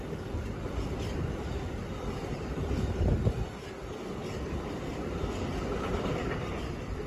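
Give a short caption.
Freight train of rail tank wagons rolling past: a steady rumble with regular clacking of wheels over the rail joints and a few heavier thumps.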